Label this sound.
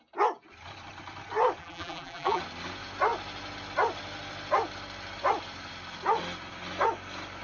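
dog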